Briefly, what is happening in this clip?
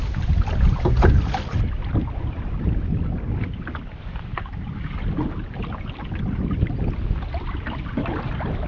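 Wind rumbling on the microphone while a canoe is paddled into a headwind, with scattered splashes and knocks of paddle and water against the hull.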